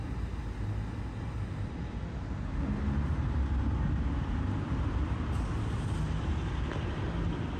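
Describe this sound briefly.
Steady low background rumble.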